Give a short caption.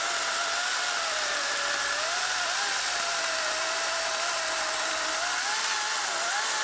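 AEG 58-volt battery chainsaw cutting through a thick log, its motor's whine rising and falling in pitch as the chain works under load.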